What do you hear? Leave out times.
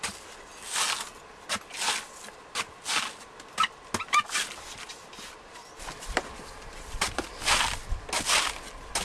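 Young green coconuts being pared against a fixed upright metal blade.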